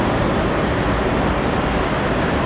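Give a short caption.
Tram running on street track, a steady rolling rumble of wheels on rail.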